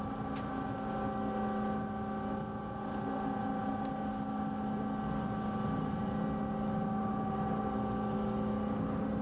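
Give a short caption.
The ferry MV Queen of Cumberland's engines drone steadily under way as the ship pulls away from the berth, with a strong low hum and several higher steady tones.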